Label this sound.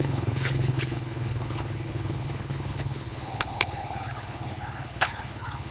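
motorcycle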